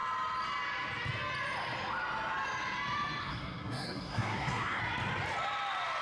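A volleyball being hit and bouncing on a hard gym floor during play, amid high squeaks and shouts from players and spectators.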